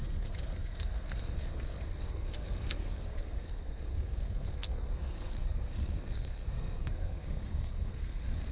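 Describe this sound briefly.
Steady low rumble of wind buffeting the microphone of a camera riding on a moving bicycle, with the hiss of tyres rolling along a wet towpath and occasional small clicks and ticks.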